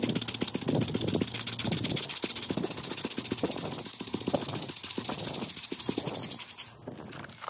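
400-grit sandpaper wet sanding a car's painted body panel by hand, rasping in quick back-and-forth strokes; the strokes stop about six and a half seconds in.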